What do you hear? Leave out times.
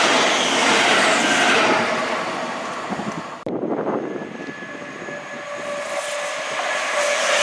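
Electric trains passing at speed. First the tail of a Thameslink Class 700 fades out.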